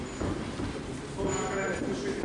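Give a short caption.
Punches and kicks landing and bare feet thudding on the canvas in an MMA cage fight: sharp, irregular smacks and thumps, several in quick succession at times. Shouting voices of corner men and spectators run beneath them.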